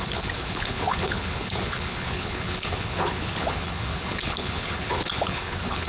Rain water run-off dropping into a collection trough (plastic tub). Black-eyed bulbul calls. Zoom Q3HD in audio only mode. Internal mics.
Randburg, South Africa